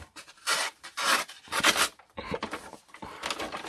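The blade of a Svörd Micro Copper Peasant Knife slicing through a sheet of paper in several short scratchy strokes, then paper rustling near the end. The cut is not clean, typical of an edge that could use a little stropping.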